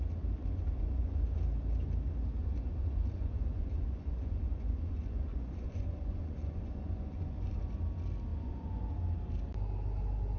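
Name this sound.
vehicle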